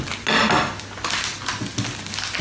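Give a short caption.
Plastic zip-top bag crinkling, crackling and tearing loose as it is peeled off a solid slab of potato, with a few knocks of handling.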